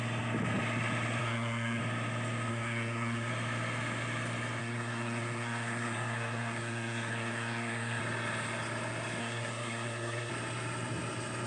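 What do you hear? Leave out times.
New Holland 8070 combine harvester running steadily under load as it cuts and threshes rice.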